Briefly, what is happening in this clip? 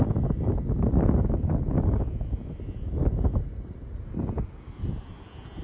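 Wind buffeting the phone's microphone in loud, gusting rumbles over the wash of sea surf.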